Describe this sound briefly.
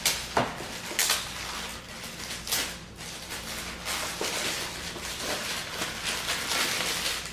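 Packaging being handled as a laptop's AC-to-DC power brick is taken out of its box: continuous rustling with several sharp knocks and clunks.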